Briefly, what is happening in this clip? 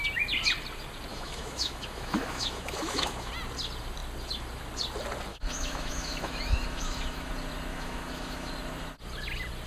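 Outdoor seaside ambience.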